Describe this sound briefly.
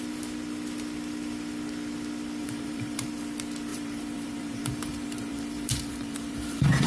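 Small scissors cutting through a thick stack of accordion-folded paper: a few sparse, quiet snips and clicks.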